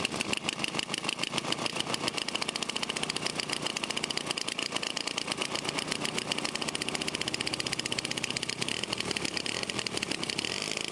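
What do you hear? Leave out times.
Engine of a large radio-controlled aerobatic plane running on the ground with its propeller spinning, a fast steady idle.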